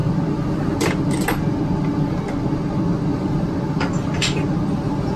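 Metal sockets clinking in a toolbox drawer as they are rummaged through: a few sharp clinks, then a longer, louder rattle near the end. A steady low hum runs underneath.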